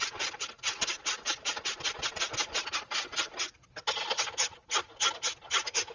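Steel skid-plate mounting post being screwed by hand onto its threaded stud toward bottoming out, making a fast run of rasping, scraping strokes about six a second. The strokes pause briefly about four seconds in.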